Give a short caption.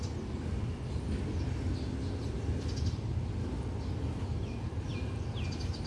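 Birds chirping in short high calls over a steady low outdoor rumble.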